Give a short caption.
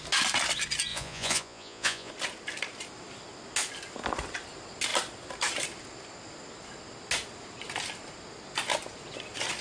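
Irregular sharp knocks and crunching crackle: a few at a time.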